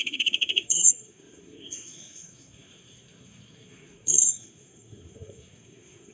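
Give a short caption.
Male kolibri ninja (van Hasselt's sunbird) singing: sharp high chirps, quick falling whistles and short buzzy trills in clusters.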